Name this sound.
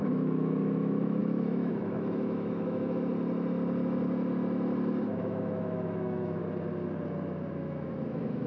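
motorcycle engine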